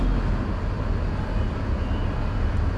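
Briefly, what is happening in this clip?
Road traffic rumbling steadily, with vehicle horns honking in separate blasts.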